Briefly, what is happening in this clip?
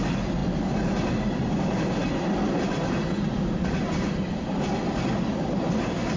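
Freight cars of a manifest train rolling steadily past at a grade crossing, their steel wheels clicking again and again over the rail joints.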